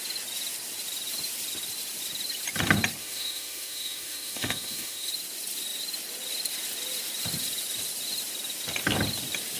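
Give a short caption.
Night woods ambience: insects keep up a steady, high, pulsing trill.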